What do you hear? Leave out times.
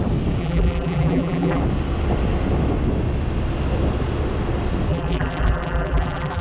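Wind rushing over the microphone with the motorbike's engine and road noise while riding through traffic.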